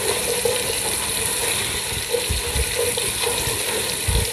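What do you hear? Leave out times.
Julienned carrots sizzling in hot oil in an aluminium pot as they are stirred with a wooden spoon: a steady hiss.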